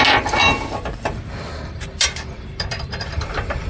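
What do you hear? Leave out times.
Ratchet wrench clicking and metal parts clinking as bolts are tightened on a steel tow-hook bracket under an SUV. The clicks come in irregular bunches.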